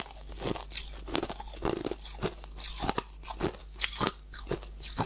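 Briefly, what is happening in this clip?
Crunching ice: biting chunks off a block of frozen ice and chewing them, a dense run of crisp cracks and crackles close to a clip-on microphone, over a low steady hum.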